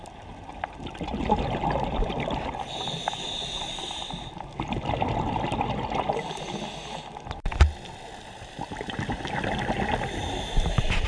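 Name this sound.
water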